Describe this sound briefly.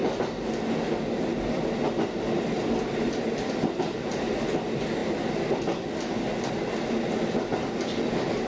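KiHa 40-series diesel railcar under way, heard from inside the car. The diesel engine runs with a steady hum while the wheels click over the rail joints.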